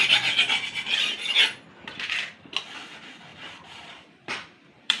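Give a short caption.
Steel edge of a bolo machete scraped against a hand file in quick rasping strokes, to file out small chips in the edge. The filing comes in several spells with pauses in between, and a few sharp clicks and taps fall in the pauses.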